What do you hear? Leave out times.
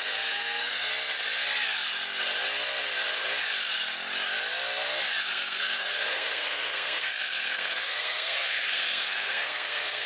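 Pole saw on a Honda GX50-copy four-stroke kombi engine cutting overhead tree branches: the single-cylinder engine revs up and down under load while the chain rasps through the wood.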